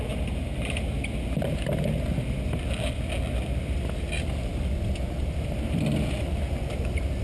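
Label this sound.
outdoor ambience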